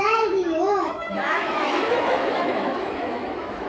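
A young child's voice speaking into a microphone over a PA, then from about a second in, the noise of a large audience rises and carries on.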